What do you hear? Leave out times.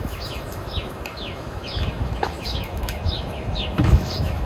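Small birds chirping in quick, repeated short notes in the background, with a few dull knocks as a plastic colander and soft cheese wheels are handled on a wooden board.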